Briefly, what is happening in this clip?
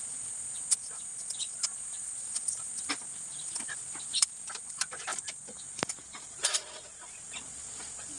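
Scattered light clicks and scrapes of a band-type oil filter wrench on a stuck oil filter, worked loose a little turn at a time, over a faint steady hiss.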